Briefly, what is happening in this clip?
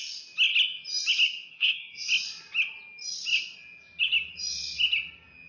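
Young yellow-vented bulbul (trucukan) chick calling.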